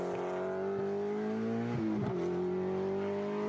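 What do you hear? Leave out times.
Peugeot 205 T16 Group B's turbocharged 1,775 cc four-cylinder engine pulling under load, revs climbing steadily.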